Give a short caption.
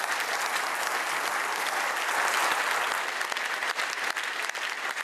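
Audience applauding.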